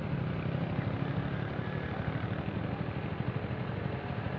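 Motorcycle engine idling steadily at close range, a low rumble made of fast, even pulses.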